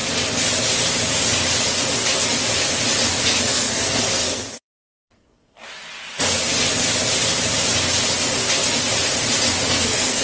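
Steady sizzling of egg and masala frying in a pan while being stirred, and later of shredded parotta stir-fried in it. The sound cuts out briefly about five seconds in, then returns.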